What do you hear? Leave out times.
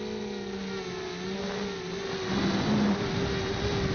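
FPV racing quadcopter's electric motors and propellers whining steadily, the pitch wavering slightly as the throttle changes.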